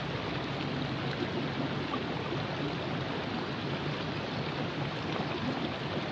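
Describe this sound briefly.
Virgin River flowing: a steady rush of running water, even throughout.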